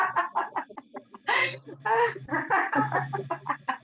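A woman laughing in a rapid staccato run of short 'ha' pulses, with a couple of longer open-mouthed laughs: deliberate laughter-yoga laughter done as an exercise while she twists her body.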